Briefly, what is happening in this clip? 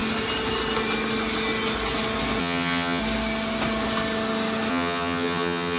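Hydraulic scrap metal baler's power unit running with a steady hum.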